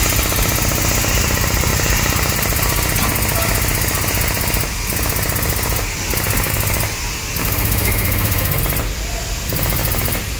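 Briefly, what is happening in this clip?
Rapid mechanical hammering from a percussive power tool during body-straightening work on a crumpled rear quarter panel.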